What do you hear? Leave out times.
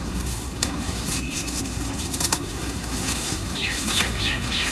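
A hand raking through and crumbling dry red dirt, giving scattered gritty crunches and rustles. Birds chirp in the background.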